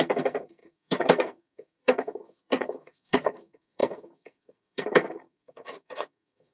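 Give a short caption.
Polishing pad rubbed back and forth over carved teak wood, hand-applying polish: dry, scratchy strokes in short bursts.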